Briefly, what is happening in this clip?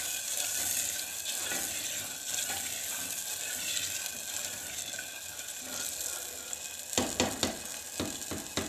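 Potatoes sizzling in oil and tomato masala in a clay pot as they are stirred with a spatula.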